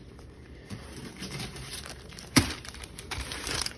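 Rustling and crinkling of plastic craft packaging and a cardboard box as items are handled and dug out, with one sharp knock about two and a half seconds in.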